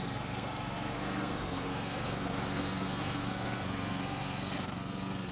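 Walk-behind lawn mower running steadily as it mows, its engine note holding even throughout.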